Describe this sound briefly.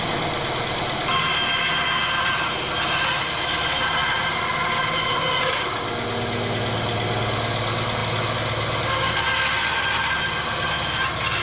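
Benchtop bandsaw running as small blocks of Lebanon cedar are fed through it and cut roughly round.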